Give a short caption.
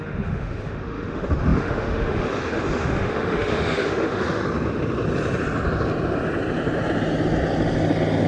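Wind buffeting the microphone on an open boat.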